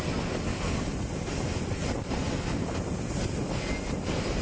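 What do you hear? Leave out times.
A ferry under way, heard as a steady loud rumble: its engine running, water rushing past the hull and wind buffeting the microphone.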